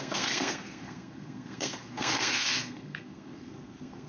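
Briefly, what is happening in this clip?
Paper sandwich wrapper crinkling and rustling as it is pulled open.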